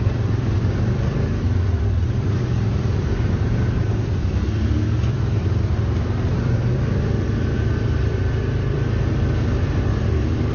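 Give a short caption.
Side-by-side UTV's engine running steadily as it drives along a dirt trail, heard from the seat: a loud, constant low drone with rumbling noise over it.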